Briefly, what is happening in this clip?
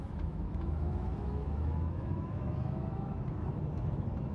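1965 Pontiac GTO's 389 V8 running as the car drives, heard from inside the cabin with the windows down.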